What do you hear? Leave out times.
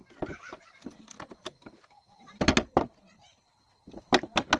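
Hammer tapping wooden sash bars and pieces into their joints in a timber window frame, a dry fit: several quick runs of sharp knocks on wood, separated by short pauses.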